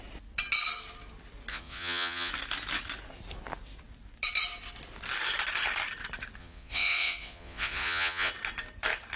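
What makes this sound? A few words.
steel bowl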